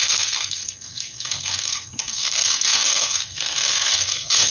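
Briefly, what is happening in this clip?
Thin plastic-bag sheeting crinkling and rustling as it is held and trimmed with scissors.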